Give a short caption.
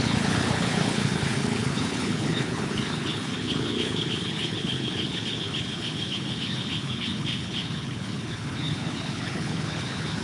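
Outdoor ambience.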